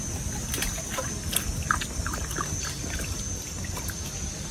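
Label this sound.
insects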